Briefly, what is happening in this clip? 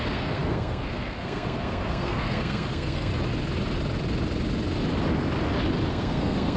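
Loud, steady engine noise from racing vehicles, with one engine's tone slowly rising in pitch now and then.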